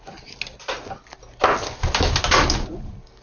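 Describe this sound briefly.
Handling noise from multimeter test leads and a cable being gathered and moved on a desk: light clicks, knocks and rustling.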